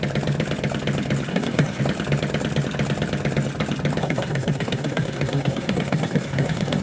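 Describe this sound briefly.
Model flame-eater (flame-licker) engine built as a Lanz Bulldog tractor, running steadily with a rapid, even clatter of clicks while it belt-drives a model oil-field pump jack and a small generator.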